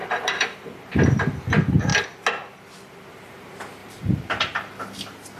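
Metal clanks and knocks from a tractor's three-point linkage as an iron tie rod is fitted and pinned to a vineyard shoot-tying machine. They come in three short bouts: one at the start, a longer one from about one to nearly two and a half seconds in, and one around four seconds in.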